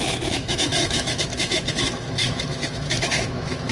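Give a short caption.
Craft-knife blade scraping and cutting through a waxed cardboard drink carton that serves as a candle mold, in a run of quick scratching strokes.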